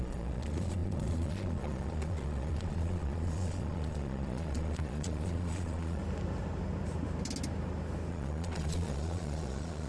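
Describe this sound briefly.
Car engine and road noise heard from inside a moving car's cabin: a steady low hum.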